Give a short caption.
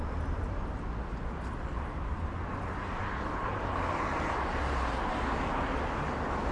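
Street traffic noise.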